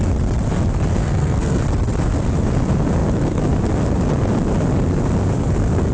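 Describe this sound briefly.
Steady rush of wind buffeting the microphone of a camera on a motorcycle travelling at motorway speed, with the engine and tyre drone underneath.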